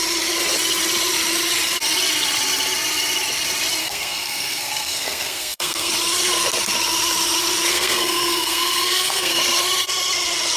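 Small electric gear motor of a homemade bamboo toy truck whining steadily as it drives the wheels over sand, its pitch wavering slightly. A few sharp clicks come through over the whine.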